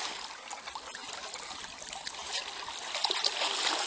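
Seawater lapping and splashing in small ripples: a continuous trickling, splashy sound.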